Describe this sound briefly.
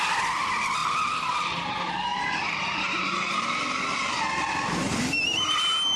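BMW E36 328i's 2.8-litre straight-six held at high revs through a drift, with tyres squealing continuously, the squeal's pitch wavering as the car swings round.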